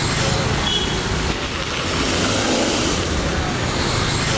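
Small hatchback car's engine running as it drives up and pulls in to the kerb, over steady street traffic noise.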